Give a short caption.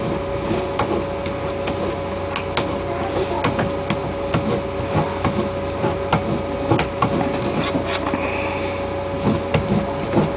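Knife blade being stropped on a leather strop charged with stainless polishing paste.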